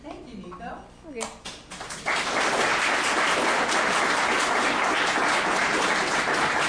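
Audience applauding, starting about two seconds in and dying away near the end, after a sharp click about a second in.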